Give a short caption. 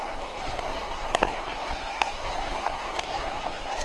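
Steady rustling and crackling of dry leaves and brush as someone moves through woodland undergrowth, with scattered sharp twig snaps and clicks.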